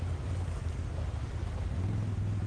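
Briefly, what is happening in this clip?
ATV engine running steadily while riding, a constant low drone, mixed with a rushing noise of creek water and wind on the microphone.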